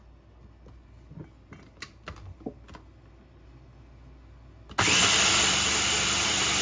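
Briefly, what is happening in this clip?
A few light clicks and knocks.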